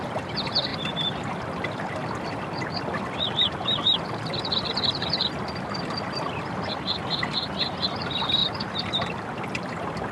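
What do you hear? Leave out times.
Marsh ambience.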